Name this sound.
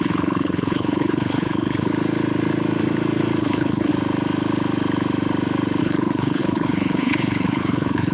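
motorcycle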